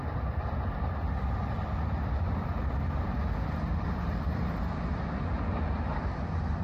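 Steady low rumble of distant vehicles.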